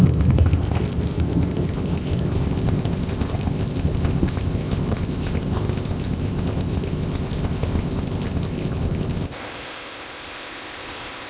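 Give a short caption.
Wind buffeting the camcorder microphone aboard a sailing boat, a loud low rumble.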